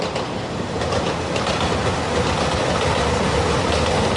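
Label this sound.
train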